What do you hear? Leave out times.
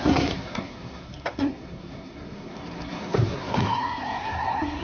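Refuse lorry's rear bin lift tipping wheelie bins of glass, tins and plastic into the hopper, the contents crashing and clattering in repeated bursts several times, over the steady hum of the truck's engine and hydraulics.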